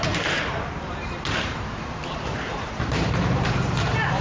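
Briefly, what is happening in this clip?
Young people's voices shouting and calling, with scattered sharp thuds and knocks.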